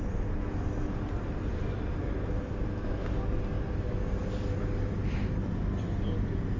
candelabrum, trg leona štuklja, maribor - light projector
4 April 2014, 23:40